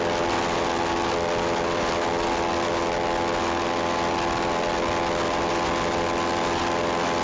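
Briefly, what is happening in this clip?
Airboat engine and propeller running loud and steady at speed, an even engine drone over a constant rushing hiss.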